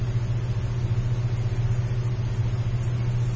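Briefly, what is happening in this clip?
Steady low hum, an unchanging background drone with no speech.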